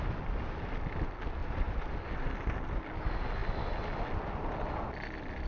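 Wind noise on the microphone over a loud, steady rumble full of small jolts from a recumbent e-trike's tyres rolling over cobblestones.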